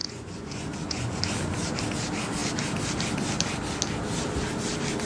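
Whiteboard eraser rubbing across a whiteboard, wiping off marker writing in quick repeated strokes.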